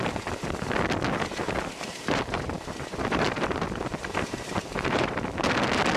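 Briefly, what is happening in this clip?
Wind buffeting the microphone at the open window of a moving train, over the train's running noise. It swells and dips unevenly, with many short drops.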